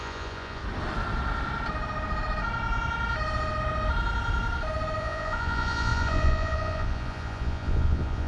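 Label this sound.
siren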